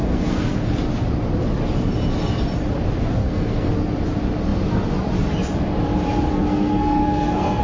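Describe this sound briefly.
Metro train running, with a steady low rumble.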